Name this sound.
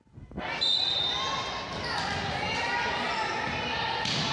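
crowd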